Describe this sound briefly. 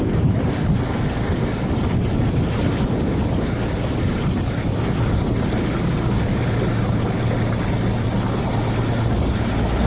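Class 42 Warship diesel-hydraulic locomotive running under power on its only working engine, with a steady low drone, heard from an open carriage window with heavy wind rush on the microphone and wheel and rail noise.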